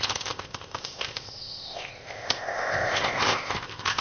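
Plastic Mentos candy bag crinkling as it is turned over in the hands: quick crackles, with a longer, louder rustle a little past halfway.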